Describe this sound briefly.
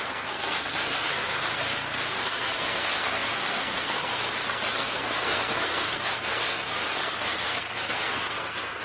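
Steady rush of wind and road noise from a vehicle travelling at speed, with a faint low engine hum underneath.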